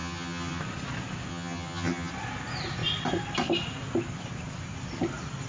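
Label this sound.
dishes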